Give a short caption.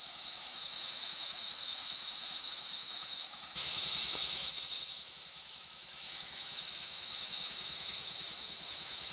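Power saw cutting a wooden block into boards.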